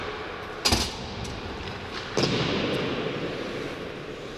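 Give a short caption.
Ice hockey skating noise close to a camera worn by the skater.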